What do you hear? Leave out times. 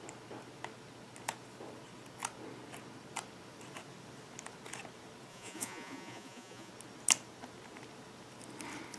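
Fingers handling small parts inside an opened tablet.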